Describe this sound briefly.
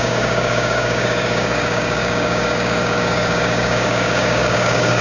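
Engine of a trailer-mounted generator set running steadily at a constant speed, a continuous hum that holds one pitch.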